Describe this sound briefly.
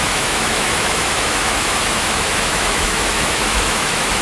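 Water pouring over a tiered rock cascade into a pond: a steady splashing rush.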